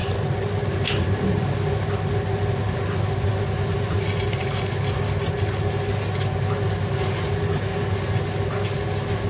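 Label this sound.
spice jar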